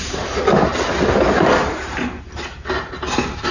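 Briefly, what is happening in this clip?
Cardboard packaging rubbing and scraping as the Starlink Mini dish is handled and lifted out of its box insert.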